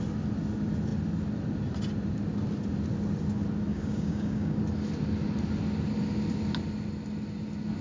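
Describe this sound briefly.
Steady cabin noise of a jet airliner in flight.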